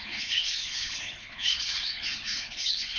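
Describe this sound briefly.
Budgerigars chattering: a dense, unbroken run of short, overlapping chirps.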